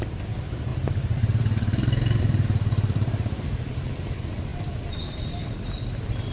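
A motorbike passing close, its engine swelling about half a second in and fading out a couple of seconds later, over a steady low street rumble.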